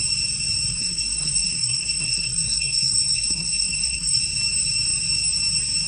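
A steady high-pitched whine with overtones over a constant low rumble, without break or change.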